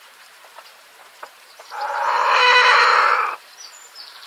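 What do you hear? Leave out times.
Chickens in a hen run.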